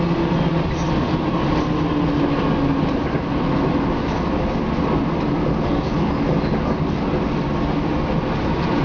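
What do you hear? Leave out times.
Scania K93CRB bus's rear-mounted nine-litre six-cylinder diesel engine running under way, heard from inside the passenger saloon along with road noise.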